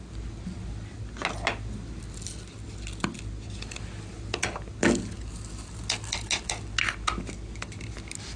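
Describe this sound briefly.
Small plastic makeup containers and a glass nail polish bottle being handled, giving scattered sharp clicks and taps as caps and a plastic compact case are opened.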